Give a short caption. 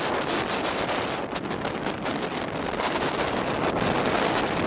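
Wind buffeting the camera's microphone.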